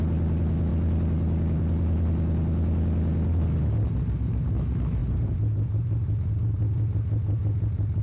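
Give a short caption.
Range Rover engine idling through a custom exhaust, heard close to the pipe under the vehicle.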